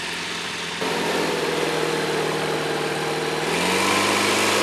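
Homebuilt high-wing light aircraft's piston engine and propeller running steadily at low power while taxiing on grass; the engine note rises slightly about four seconds in.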